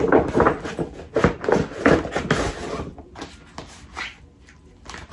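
A paper shopping bag and paper booklets rustling and crinkling as they are handled, with a busy run of crackles over the first three seconds that thins out to a few faint rustles near the end.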